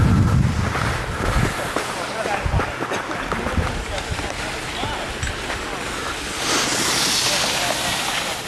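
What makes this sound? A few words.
wind noise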